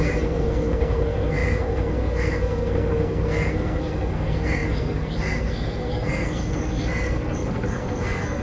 A small dock on the bank of Rupsa river in Khulna. It was a holiday. So the dock was not busy. There were one or two repairing works going on.